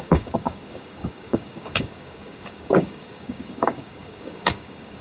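Wooden blocks and a wooden board being set down and shifted on a wooden workbench: a scattered series of light knocks and clicks, wood on wood.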